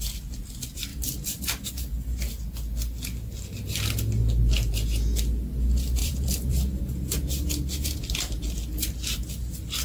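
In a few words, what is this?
scissors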